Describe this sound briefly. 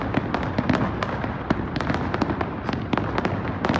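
Aerial fireworks display: a dense run of crackling and popping.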